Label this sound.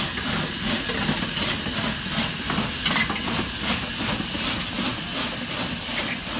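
steam locomotive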